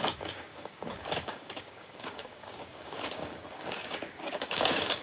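Small objects being handled and rummaged through by hand on a carpeted floor: irregular light clicks and rustling, busiest near the end.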